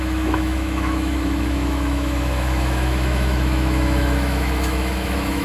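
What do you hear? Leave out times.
Liebherr A314 Litronic wheeled excavator's diesel engine idling steadily with a constant low hum, the machine standing still. A few sharp clicks are heard here and there.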